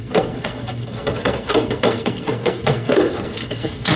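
Handling sounds of a revolver being unwrapped from a yellow wrapping and lifted out of a blue plastic gun case: a string of rustles, clicks and small knocks, the sharpest about three seconds in.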